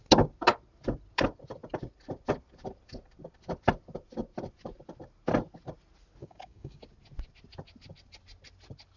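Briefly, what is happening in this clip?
Ratcheting wrench clicking as nuts are tightened onto the bolts of a homemade welding magnet, in fast runs of clicks that stop and start.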